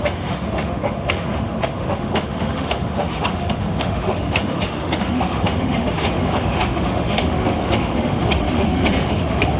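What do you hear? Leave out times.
Narrow-gauge steam train running past.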